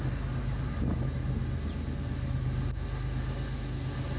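Steady low rumble of an approaching freight train's diesel locomotives, with a short thump about a second in.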